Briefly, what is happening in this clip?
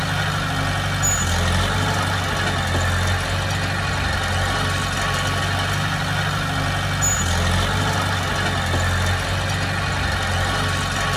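Heavy diesel engine of earth-moving machinery running steadily.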